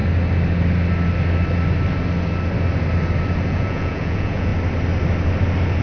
Two boats are passing on the Albert canal. The first one is small and slow. The second one is big and makes big waves. It's the Duchesse from Zwijndrecht. IMO number of this boat is 244660540 and it's an oil tanker. If you be very very careful hearing this second boat, you will hear, in the cabin, the small dog who hates me !! Poor driver ;-)
Riemst, Belgium, 20 January 2018, 08:30